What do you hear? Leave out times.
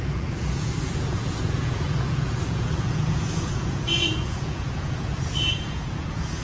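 Street traffic of motorbikes and cars passing.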